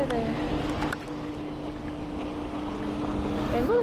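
Pontoon boat's outboard motor running at a steady pitch while under way, with wind and water rushing past the hull.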